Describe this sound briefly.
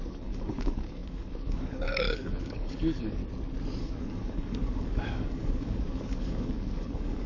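Mountain bike rolling along a sandy dirt singletrack: a steady low rumble from the tyres and frame, with scattered clicks and rattles over bumps.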